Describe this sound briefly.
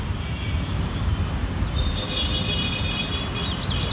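Outdoor ambience with a steady low rumble.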